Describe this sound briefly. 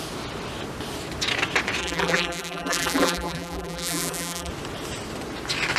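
Glossy pages of a large photo book being turned and smoothed by hand: several soft paper swishes and rustles.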